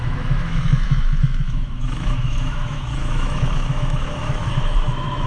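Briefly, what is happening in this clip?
Motocross dirt bike engine running hard on a dirt track.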